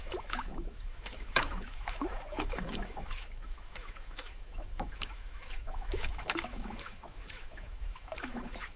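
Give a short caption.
Small waves lapping and slapping irregularly against a boat's hull, over a steady low rumble.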